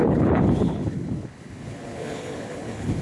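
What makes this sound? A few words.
wind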